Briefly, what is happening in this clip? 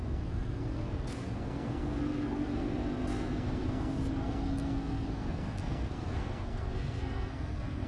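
Yamaha TW200's single-cylinder engine running steadily while the bike is ridden, with heavy low wind rumble on the microphone. A few sharp clicks are heard here and there.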